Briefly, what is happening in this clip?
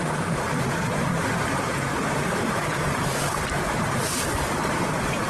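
Shallow stream flowing steadily over a stony bed, an even rushing babble of water.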